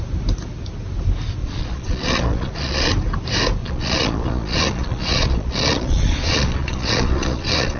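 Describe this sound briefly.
Sand being chewed.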